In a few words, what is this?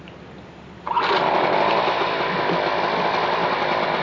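lawn mower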